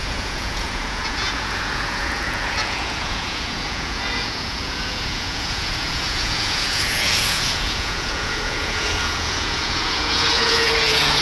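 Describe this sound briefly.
Jet airliner taking off, its engines a steady low rumble that slowly fades as it climbs away, mixed with road traffic noise and a few short horn toots.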